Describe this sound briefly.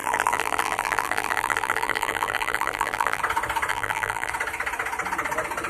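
A steady, fast mechanical rattling like a small engine running, fading slowly.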